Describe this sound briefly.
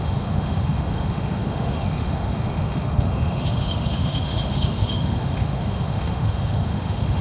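Outdoor marsh ambience: an insect, such as a cricket, chirps in a steady high pulse throughout over a low rumble.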